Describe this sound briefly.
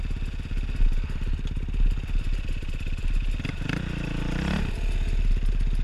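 Kawasaki dirt bike engine running while being ridden, heard from a helmet-mounted camera.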